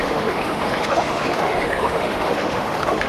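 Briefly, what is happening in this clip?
Rushing water of a waterfall and rocky stream, a steady hiss.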